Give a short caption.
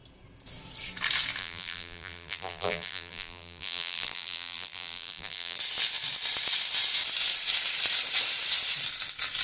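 Hot oil sizzling and spitting in a small tempering pan as curry leaves and chilli powder are fried for the tempering.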